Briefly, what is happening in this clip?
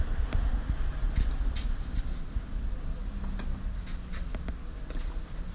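Tennis rally on a clay court.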